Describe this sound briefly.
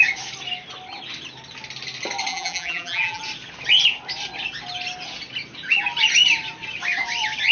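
Caged budgerigars chirping and chattering: a steady stream of short rising-and-falling chirps from several birds, with lower warbling phrases in between.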